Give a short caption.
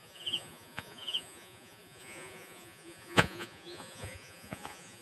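Scattered clicks and knocks of people moving on foot through brush.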